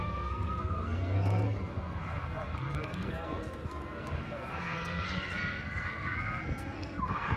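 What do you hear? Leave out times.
Car tyres squealing in long, drawn-out screeches, three in all, with engine noise under them.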